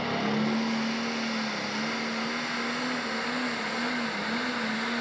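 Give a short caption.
Pro Stock pulling tractor's turbocharged diesel engine at full throttle dragging a weight-transfer sled.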